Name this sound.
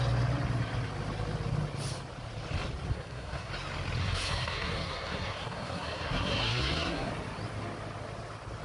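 diesel engine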